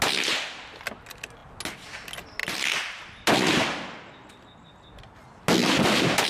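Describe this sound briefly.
Rifle shots: about five loud, sharp cracks, each with a brief echoing tail, mixed with many fainter pops from other guns. The loudest are likely a Marlin 783 bolt-action rifle firing .22 WMR jacketed hollow points.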